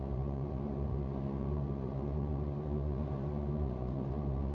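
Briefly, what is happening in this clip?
Cabin noise inside a Heuliez GX127 diesel city bus on the move: a steady engine drone with road rumble.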